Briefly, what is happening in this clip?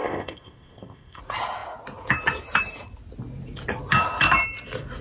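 Ceramic bowls and a spoon clinking against dishes on the table, with slurps of mutton leg soup sipped from a bowl.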